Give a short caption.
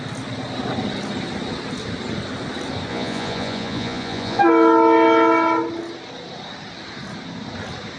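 Class 664 diesel-electric locomotive (EMD-built) approaching, its engine drone growing steadily louder.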